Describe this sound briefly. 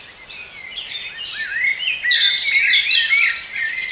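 Many small birds chirping and calling over one another, quick high chirps that come in waves with short lulls between.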